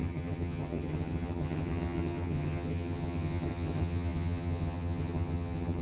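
Wind buffeting the microphone over choppy water, with the steady drone of a rigid inflatable boat's outboard motor running at speed.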